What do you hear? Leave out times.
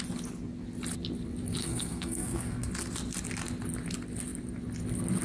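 Guinea pigs biting and chewing raw cucumber, pepper and carrot pieces: faint, irregular crisp crunches.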